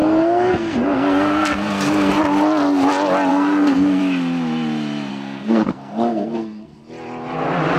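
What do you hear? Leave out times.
Porsche 911 GT3 rally cars' flat-six engines revving up and down through the gears as they pass, one after another.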